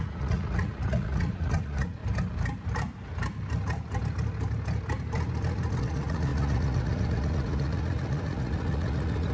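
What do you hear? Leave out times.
Freshly overhauled MAN D0826 inline-six diesel engine running on a test stand on its first start after a full rebuild.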